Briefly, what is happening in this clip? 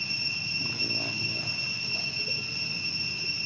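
Steady high-pitched insect chorus, with a few brief voice-like sounds.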